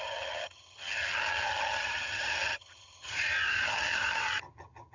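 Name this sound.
wood lathe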